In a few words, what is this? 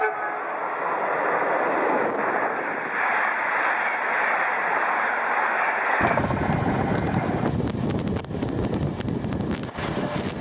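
train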